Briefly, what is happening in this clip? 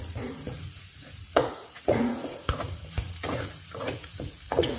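Chicken and sliced chilies frying in oil in a wok with a steady sizzle, while a metal spatula stirs them, scraping and clacking against the pan again and again at an irregular pace.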